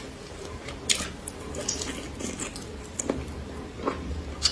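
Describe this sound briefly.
Close-miked eating: chewing and wet mouth sounds from someone eating spicy braised fish, with frequent short sharp clicks of chopsticks against the bowl.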